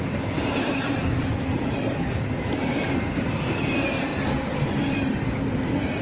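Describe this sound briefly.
Wheels of a Norfolk Southern double-stack container freight train rolling past close by on the rails.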